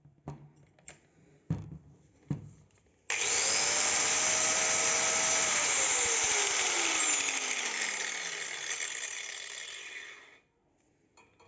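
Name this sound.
angle grinder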